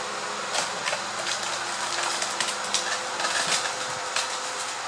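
Kittens playing: scattered light clicks and rustles of paws, claws and a paper package, over a steady mechanical room hum.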